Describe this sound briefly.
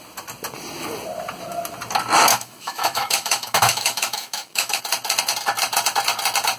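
1962 Olympia Splendid 33 portable typewriter being typed on: fast runs of key and typebar clacks against the platen, broken by short pauses.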